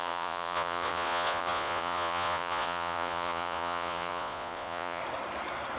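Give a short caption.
MTH R33 O-gauge model subway train running along the track past the microphone.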